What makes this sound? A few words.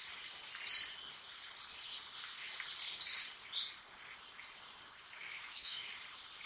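bird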